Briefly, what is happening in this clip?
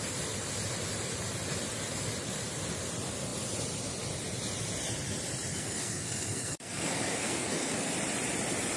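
Small waterfall and rapid on a forest river, water pouring over a granite ledge: a loud, steady rush.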